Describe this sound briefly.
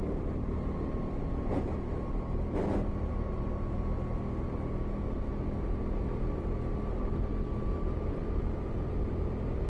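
Racing kart engine at full throttle on a lap.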